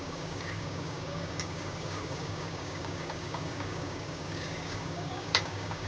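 Fingers stirring and squeezing a thin maida, cornflour and rice-flour batter in a ceramic bowl to work out the lumps, with a few faint ticks and one sharp click against the bowl about five seconds in, over a steady low hum.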